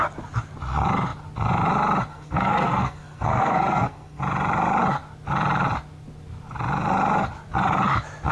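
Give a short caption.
Dog growling in play while tugging on a rope toy.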